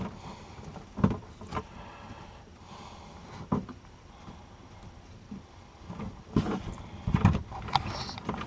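Small plastic clicks, taps and rustling as an NMEA 2000 cable's threaded connector is fitted to a T-connector and screwed tight by hand. Several short, sharp knocks are scattered through it, the loudest a cluster about six and a half to seven and a half seconds in.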